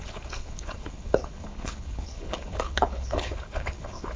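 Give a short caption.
Close-miked chewing of rice and chicken curry eaten by hand.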